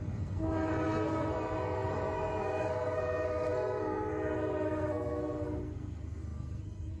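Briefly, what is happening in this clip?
Diesel freight locomotive air horns sounding multi-tone chords over the low rumble of a passing train.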